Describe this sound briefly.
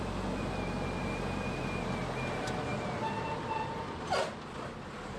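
Cummins 4BT turbo-diesel pulling the truck, with its Holset HX30W turbo whistling, a whistle made loud by 'pente' grooving work on the turbo.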